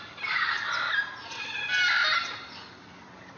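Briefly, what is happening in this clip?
Amazon parrots calling loudly in harsh, squawking bouts.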